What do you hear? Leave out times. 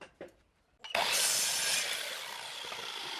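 Electric sliding compound miter saw cutting through a softwood batten.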